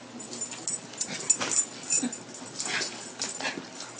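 A dog making faint, scattered small noises, then one loud bark near the end. The dog is wary of the cat picture on a cat food bag.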